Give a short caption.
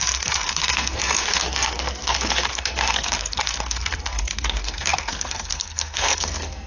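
Firmly pressed 2008 sheng pu-erh tea cake being pried apart with a knife: dense crackling and crunching of the compressed leaves breaking.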